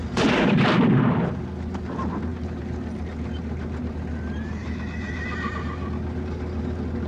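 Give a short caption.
Horse neighing.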